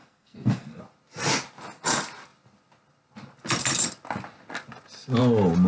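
A man's voice without clear words: a few short breathy, noisy sounds spaced out through the first four seconds, then a louder drawn-out vocal sound with a wavering pitch starting about five seconds in.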